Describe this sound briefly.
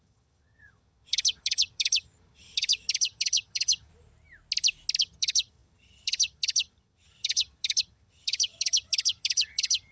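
Bar-winged prinia (ciblek) singing vigorously.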